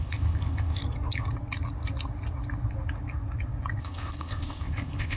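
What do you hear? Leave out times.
Shih Tzu chewing and crunching dry kibble from a ceramic bowl: irregular small crunches and clicks throughout, over a faint steady low hum.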